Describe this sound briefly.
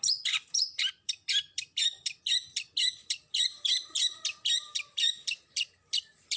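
Long-tailed shrike calling.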